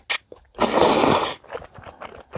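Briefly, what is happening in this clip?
Close-miked eating of sausage stew.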